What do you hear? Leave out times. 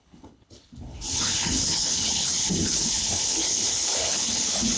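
Sink faucet running warm water into a plastic wash basin.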